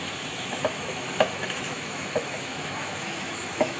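Risen yeast dough being punched down by hand in a bowl to knock the air out: soft squishing of the dough, with about five short knocks or slaps as the hand presses against it and the bowl.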